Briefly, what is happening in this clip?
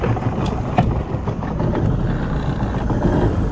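Small river boat's engine idling steadily.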